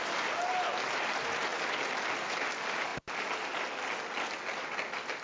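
A church congregation applauding, with a few faint voices calling out near the start. The clapping tapers off near the end, and there is a split-second dropout in the sound a little past halfway.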